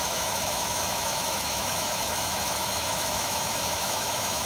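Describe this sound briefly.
Homemade turbocharger turbojet running steadily.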